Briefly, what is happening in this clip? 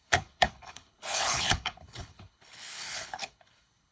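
Card stock and a plastic paper trimmer being handled on a wooden desk: irregular knocks and taps with rubbing and sliding of paper.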